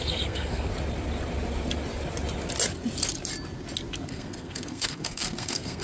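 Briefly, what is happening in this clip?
Cleaver cutting through the crisp crackling skin of roast pork.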